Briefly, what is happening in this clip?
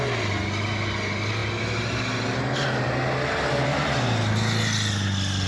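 Turbocharged engine of a 2006 Nissan Caravan van revving hard through drifting figure eights.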